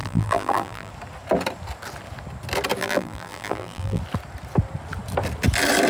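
A painted wooden ramp board being lifted and shifted against a trailer deck: a few sharp wooden knocks, the loudest under half a second in, and scraping about two and a half seconds in and again near the end.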